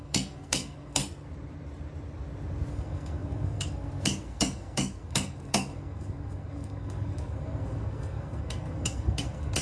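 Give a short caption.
Knife chopping through a large tuna on a wooden board.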